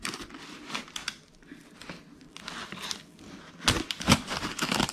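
Knife cutting through a dense, crumb-topped cake, with the crumbs and the baking parchment beneath crackling and crinkling; a louder run of crackles about four seconds in.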